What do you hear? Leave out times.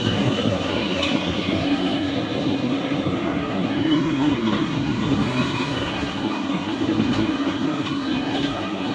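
JCB crawler excavator running under load, its engine and hydraulics giving a steady hum under a heavy rumble and rattle of steel tracks as it climbs onto a lowbed trailer.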